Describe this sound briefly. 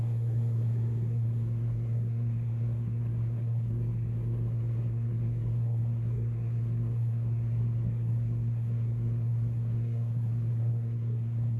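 Light high-wing plane's engine and propeller droning steadily, heard inside the cabin on approach to landing.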